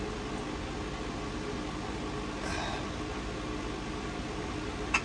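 A steady low machine hum, with a brief rustle about halfway through and two sharp clicks close together near the end.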